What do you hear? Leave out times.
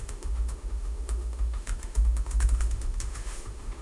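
Steady typing on a computer keyboard: a quick run of key clicks, each with a dull low thud.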